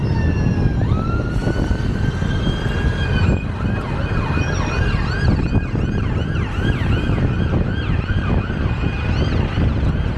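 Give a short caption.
Emergency vehicle siren sounding on a city street.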